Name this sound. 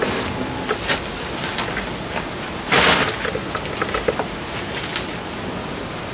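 aluminium foil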